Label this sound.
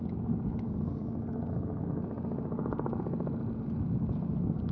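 engine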